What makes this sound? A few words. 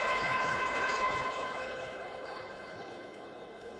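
horn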